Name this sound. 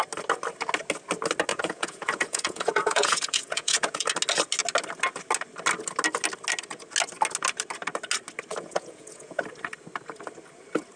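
metal floor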